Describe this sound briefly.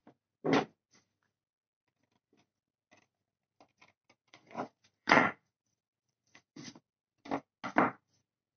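Hands working pastry lattice strips on a fluted metal tart tin: scattered short knocks and scrapes, a few louder ones, with quiet gaps between.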